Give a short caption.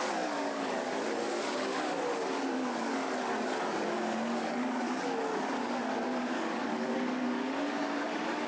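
410 sprint car V8 engines racing on a dirt oval, loud and continuous, the engine note rising and falling again and again as the cars lift and accelerate.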